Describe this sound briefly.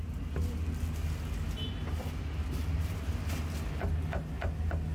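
A cleaver chopping through meat onto a thick round chopping block.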